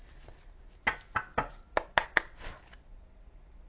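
A deck of tarot cards being shuffled and handled: a quick, irregular run of about eight sharp taps and slaps starting about a second in, over a faint low hum.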